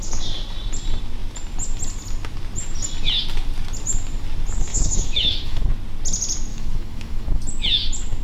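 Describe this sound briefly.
Forest birds chirping and singing: a steady stream of short high chirps and downward-sliding whistles, with a few trills.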